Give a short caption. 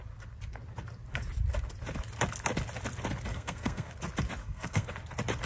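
Hoofbeats of a ridden horse on sand footing.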